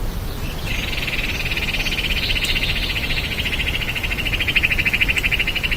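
A faint, steady, rapidly pulsing high trill of a calling animal, starting about half a second in and going on without a break.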